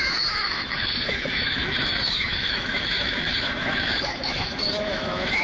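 A harsh, raspy screeching voice sings or wails without a break, wavering in pitch. It is meant to sound like tormented souls screaming in hell.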